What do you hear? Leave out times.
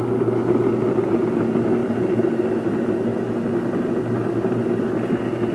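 Countertop blender running steadily, its motor whirring as it purées cherries and ginger into juice.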